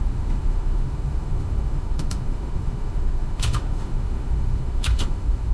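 Four or five isolated sharp clicks of computer keys or buttons, each a quick double click, a second or so apart and loudest in the middle of the stretch, over a low steady hum.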